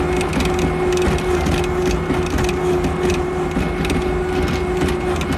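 Skid steer loader running as it spins round on snowy ground, the machine's steady whine over constant rattling and crunching.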